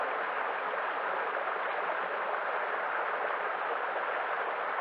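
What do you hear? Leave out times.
Small rocky brook running over a low cascade of stones: a steady, unbroken rush of water.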